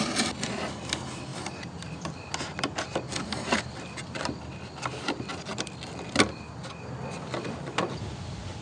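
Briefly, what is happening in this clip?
Hands rubbing and pressing a sheet of paper-backed wood veneer down onto a wooden drawer front: a run of repeated dry rubbing strokes of skin and paper on wood.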